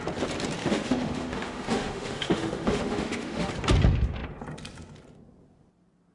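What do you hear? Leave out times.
Wooden planks tumbling onto a pile in a dense, continuous clatter of knocks.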